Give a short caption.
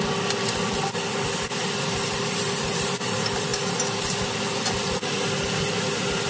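Food sizzling in hot oil in a pot as it is stir-fried, steady throughout, over a constant low hum.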